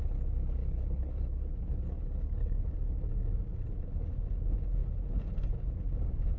The sound of a small compact car rolling on a bumpy cobblestone road. You can hear some things vibrating and some loose screws. This audio was recorded with a Zoom H5 inside a Susuki Alto in Managua, Nicaragua.
Where did you use it?